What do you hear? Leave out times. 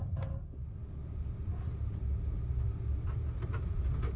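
Plastic ceiling shroud and return-air grille of a Coleman Mach rooftop air conditioner being pressed into place by hand: scattered plastic clicks and knocks over a steady low rumble.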